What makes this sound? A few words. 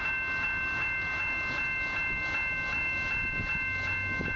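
crossing bell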